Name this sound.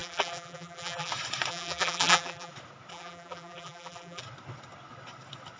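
plastic wrap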